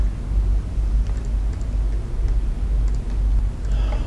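A few scattered, light computer-keyboard keystrokes, faint over a steady low hum.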